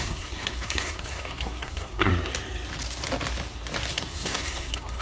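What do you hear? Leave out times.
Loose soil being tossed by hand onto a terrarium background: faint scattered rustling and pattering.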